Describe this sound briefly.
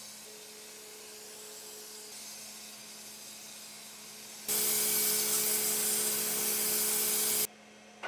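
A crankshaft grinder running with a steady hum while its wheel grinds the rod journals of an L10 Cummins crankshaft under coolant.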